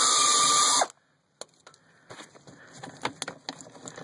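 Power drill running steadily with a whine as it spins out an 8 mm fastener, stopping suddenly about a second in. Then light clicks and knocks of the loosened part being handled.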